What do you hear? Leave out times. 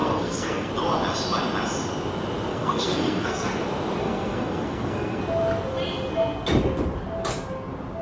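Inside a JR East E235 series motor car while it runs.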